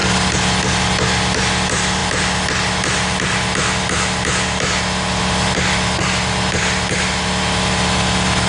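Hammer tapping a metal support brace into a drilled hole in a motorcycle subframe: a run of about fifteen quick, even strikes at roughly three a second, then a short pause and four more spaced-out blows. A steady mechanical hum runs underneath.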